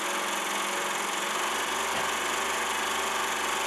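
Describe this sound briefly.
Film projector running: a steady mechanical whir with a hum of several steady tones.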